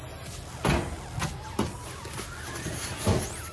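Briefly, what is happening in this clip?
Metal engine parts knocking on a steel workbench as a connecting rod and its bearing cap are handled and set down.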